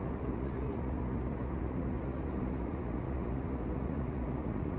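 Steady cabin noise of an airliner in cruise flight: the constant rush of engines and airflow, even and unchanging, heaviest in the low end.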